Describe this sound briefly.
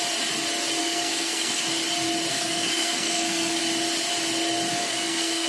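Shipboard machinery running: a steady loud whine, one held tone with its octave above, over an even rushing noise.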